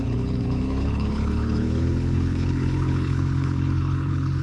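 Quad bike (ATV) engine running, its pitch shifting a little over the first couple of seconds and then holding steady.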